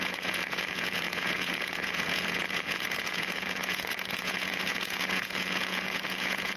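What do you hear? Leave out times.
Motorcycle engine running at a steady cruise under loud wind and road noise.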